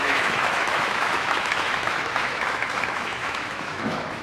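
Audience applauding with many hands clapping, dying down toward the end.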